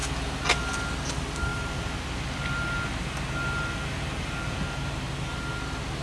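Vehicle backup alarm beeping: a single steady tone about half a second long, repeating roughly once a second, over a low engine rumble.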